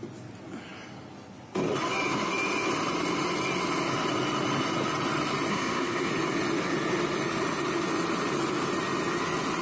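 Electric blender switched on about two seconds in, then running steadily as its blades grind fried chillies and water into a smooth paste.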